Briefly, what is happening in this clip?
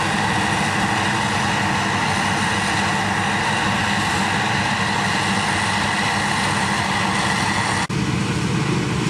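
New Holland FX450 forage harvester running steadily under load, its engine and chopper making a loud, even mechanical noise as it cuts wholecrop and blows it into the trailer.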